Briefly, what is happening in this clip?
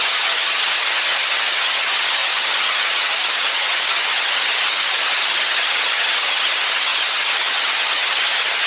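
Steady rushing hiss of fast river water running through rapids.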